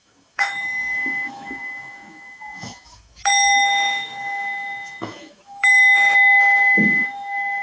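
A small metal meditation bell struck three times, about every two and a half seconds, marking the end of a silent meditation. Each strike rings on in a clear, slowly fading tone. The second and third strikes are louder than the first.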